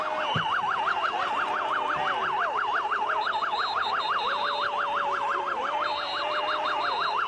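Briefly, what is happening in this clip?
Police car siren sounding a fast yelp, its pitch rising and falling rapidly without a break.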